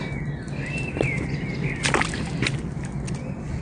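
A few scuffing footsteps on rock, with one sharp click about a second in.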